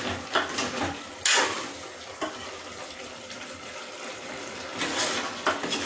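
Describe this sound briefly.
A metal spoon stirring chicken curry in a metal pressure cooker pot, scraping and clinking against the sides, over the steady sizzle of the simmering curry.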